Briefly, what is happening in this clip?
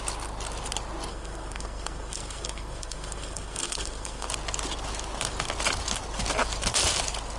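Knife cutting sprigs of holly: stiff leaves crinkling and rustling, with scattered sharp snaps of stems.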